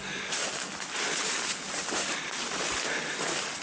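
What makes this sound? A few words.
footsteps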